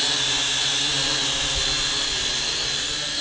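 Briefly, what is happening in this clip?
FQ777 FQ40 brushed quadcopter's motors and propellers whining steadily at a high pitch.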